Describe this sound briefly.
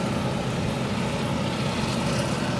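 Claas Jaguar 970 forage harvester's MAN V8 engine running under load while it chops sorghum, a steady heavy drone with several layered engine tones, mixed with the tractor pulling the trailer alongside. It gets gradually fainter as the machines move away.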